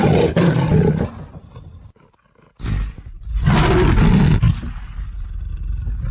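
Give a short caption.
Leopard calling.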